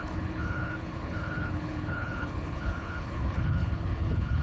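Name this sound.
backup alarm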